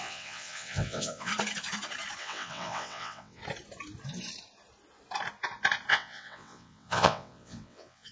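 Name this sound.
kitchen faucet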